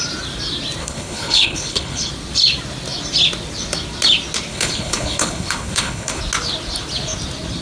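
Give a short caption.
Small birds chirping.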